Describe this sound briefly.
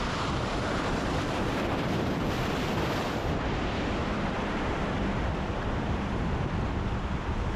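Ocean surf washing steadily against the shore, with wind on the microphone.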